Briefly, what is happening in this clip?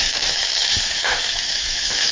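Boiled cassava (mogo) cubes sizzling in hot oil with mustard seeds and green chillies, stirred with a wooden spoon in a saucepan.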